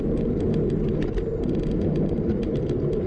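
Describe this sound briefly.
Riding noise picked up by a camera on a moving bicycle: a steady, loud low rush of wind on the microphone and tyres rolling on asphalt, with frequent small clicks and rattles from the bike and mount.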